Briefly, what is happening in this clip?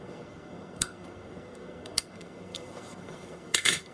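Small metal hand tools clicking and clinking against each other and the workbench while a wire is soldered to a circuit board: a few sharp single ticks.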